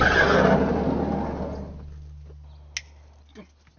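Sliding side door of a 1987 VW Westfalia camper van rolled open, a rumbling slide that dies away over about two seconds. A sharp click comes about three seconds in, and a few light taps follow near the end.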